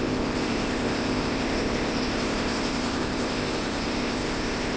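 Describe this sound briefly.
Air-cooled generator engine running steadily, with an even firing beat.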